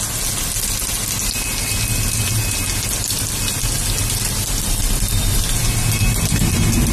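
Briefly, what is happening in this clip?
Hot oil sizzling with fine, steady crackling around potato patties shallow-frying in a pan, over a low steady rumble.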